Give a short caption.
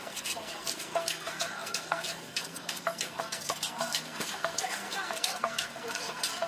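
Metal spatula scraping and clicking against a hot pan as a thin crepe is spread with filling and folded, in quick irregular strokes over a light sizzle.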